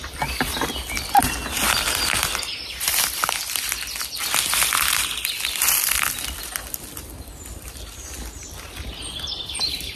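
Crackling and rustling of dry leaves and twigs underfoot in forest undergrowth, with one sharp crack about one and a half seconds in. Near the end a small bird chirps, a series of short high notes.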